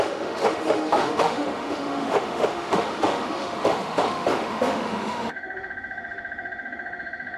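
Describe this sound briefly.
A JR Kyushu 819 series DENCHA battery electric train passing close, its wheels clicking over the rail joints in a quick clickety-clack.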